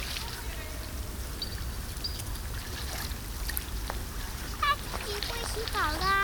Chinese girl enjoying bird sounds
Small Chinese girl enjoying the sounds of coots and ducks at the Hofvijfer. Binaural recording.
The Hague, The Netherlands